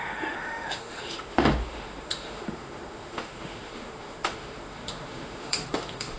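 Metal spoon clinking and scraping in a small ceramic bowl, with scattered sharp clicks and eating sounds, and a heavier knock on the table about one and a half seconds in.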